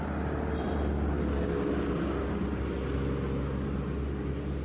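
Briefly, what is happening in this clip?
Road traffic in the background, with one motor vehicle passing.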